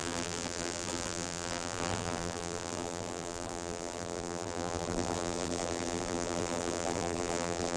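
Ocean surf on a beach: a wave swells to its loudest about half a second in and washes out, followed by a steadier, quieter wash of surf.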